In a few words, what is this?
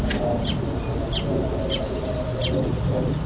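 bird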